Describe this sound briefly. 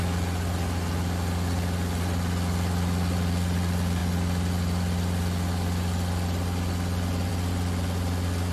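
Drone's propellers and motors humming steadily in flight.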